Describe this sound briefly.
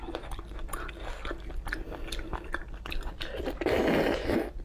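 Close-miked eating of roasted beef bone marrow: biting and chewing with many short wet mouth clicks, and a few louder, longer noisy sounds scattered through.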